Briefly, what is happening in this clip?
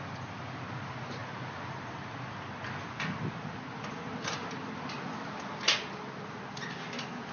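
Scattered sharp clicks and knocks of a light-pole banner bracket's metal hardware being worked from the ground with a long pole, over a steady background rumble like street traffic.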